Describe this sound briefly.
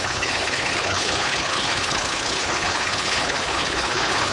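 Diesel engine of a crawler cable excavator running hard under load as it hoists its clamshell grab.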